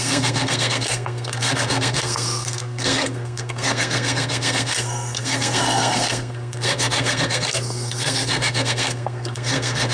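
A coarse hone, a sharpening stone, rubbed back and forth across a small steel revolver part in quick, repeated scraping strokes, honing its face smooth.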